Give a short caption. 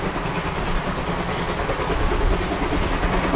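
Fichtelbergbahn narrow-gauge steam locomotive working a train in the distance, its exhaust chuffing in a fast, steady rhythm that grows louder as it approaches.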